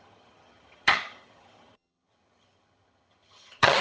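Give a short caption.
Ice cubes clattering and knocking into a blender cup.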